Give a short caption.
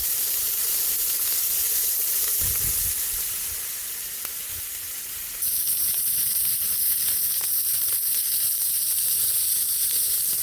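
Pork neck, sausages and eggplant sizzling on a grill: a steady hiss with scattered small pops of fat.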